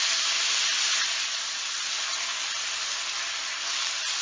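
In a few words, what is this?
frying chicken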